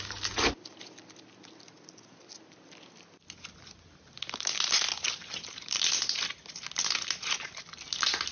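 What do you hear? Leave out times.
Hands squeezing, kneading and stretching slime.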